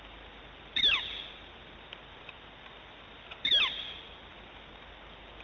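Pan motor of a remote nest camera giving a short whine that falls steeply in pitch, twice, about two and a half seconds apart, over a steady hiss.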